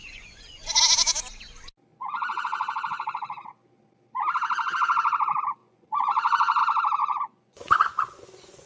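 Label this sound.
animal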